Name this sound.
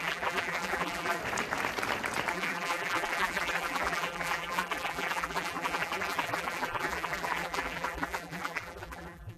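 applause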